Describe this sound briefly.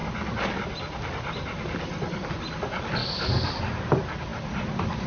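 Rottweiler panting steadily.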